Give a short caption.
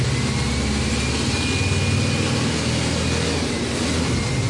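Mercedes-Benz OM 924 LA four-cylinder inline diesel of an OF-1722M city bus, 218 hp, running with a steady low rumble. A thin high whine rises in pitch several times over it.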